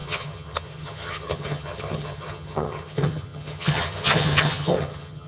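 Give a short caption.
A dog panting and sniffing in short, irregular breaths.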